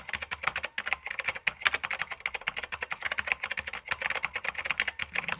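Fast, continuous typing on a keyboard: a dense run of sharp key clicks that stops shortly before the end, as for an internet search.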